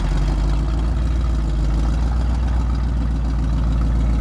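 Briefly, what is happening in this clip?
1987 Chevrolet C70 dump truck's gasoline engine running steadily as the truck drives slowly, a continuous low drone.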